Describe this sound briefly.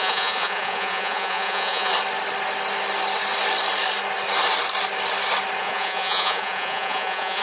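Wood lathe running with a steady hum while a hand-held turning chisel scrapes and cuts the spinning wooden cup blank.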